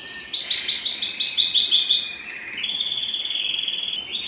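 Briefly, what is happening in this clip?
Belgian canary singing: long runs of fast, high-pitched rolling trills.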